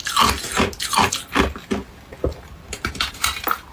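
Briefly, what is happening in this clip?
Hard clear ice cubes being bitten and crunched between the teeth, in bursts of rapid sharp cracks separated by brief pauses.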